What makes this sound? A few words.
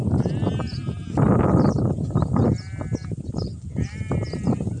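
sheep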